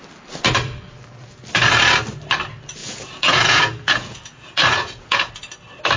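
Irregular metal clanks, rattles and scrapes of steel tools and wheel hardware being handled at a heavy truck's wheel, about seven in all, the longest two a little after one and a half seconds in and at about three and a half seconds.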